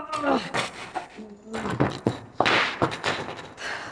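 A woman's dismayed "oh", falling in pitch, followed by a low vocal groan and several short, breathy exasperated huffs.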